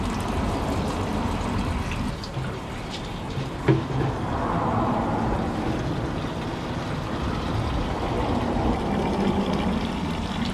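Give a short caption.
Steady stream of artesian well water pouring from a spout into an orange plastic 5-gallon cooler, filling it.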